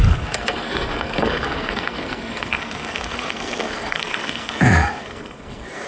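Bicycle rolling along a trail: a steady crackle of tyres and rattle, with a few small clicks and one loud bump a little under five seconds in.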